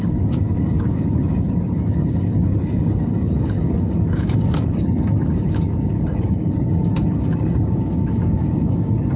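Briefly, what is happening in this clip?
Steady drone of jet engines and rushing air heard inside an airliner cabin on approach, with flaps extended.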